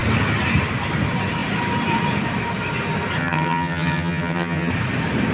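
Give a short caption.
City street ambience.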